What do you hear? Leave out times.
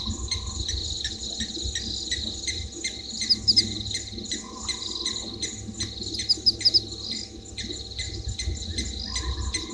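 Night chorus of crickets trilling steadily.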